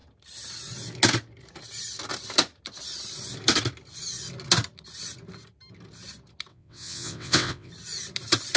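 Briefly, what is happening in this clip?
Little Tikes Tire Twister remote-control car's small electric motors whirring in repeated short bursts, each as a button on the remote is pressed. Its plastic wheels clatter and knock inside the plastic tyre wheel.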